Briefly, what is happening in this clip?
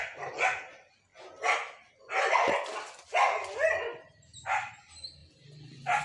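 A dog barking repeatedly in short barks, some in quick pairs, over a faint low hum.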